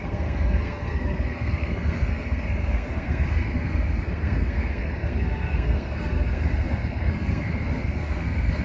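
Steady low rumble of a ship's machinery heard from inside the vessel, with a fainter steady hum higher up and no changes.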